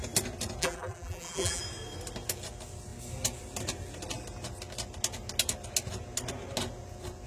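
Irregular small metallic clicks and taps as hands work the drain and disposal mounting fittings under a stainless steel sink, over a steady low hum.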